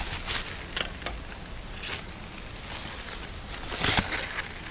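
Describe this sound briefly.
Metal spanner clicking and scraping against the rocker shaft bolts of a Honda CB750 cylinder head as they are slackened off, with scattered sharp metal clinks.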